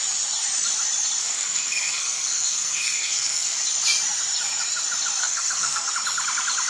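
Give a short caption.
Nature ambience.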